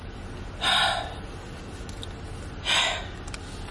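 A woman takes two heavy breaths about two seconds apart, sighs of someone feeling overwhelmed, over a low steady hum.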